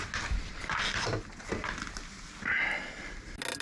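A new Hagon rear shock absorber being worked onto its top mounting post on a Royal Enfield Interceptor 650, with light knocks and rubbing of metal and rubber as the bushed eye is pushed on. Near the end comes a quick run of sharp taps from a soft-faced mallet, driving the tight eye onto the post.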